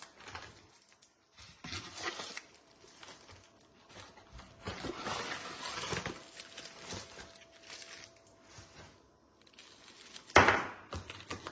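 Plastic sweet wrappers and cling film crinkling and rustling in irregular bursts as wrapped chocolates are handled, with one sharp, louder crackle near the end.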